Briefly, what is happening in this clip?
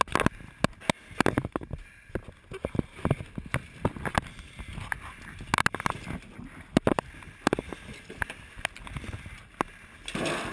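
Handling noise on a helmet-mounted camera: irregular knocks, bumps and rubbing from a firefighter's gloves, hose and turnout gear as he moves, with a few short bursts of rushing noise.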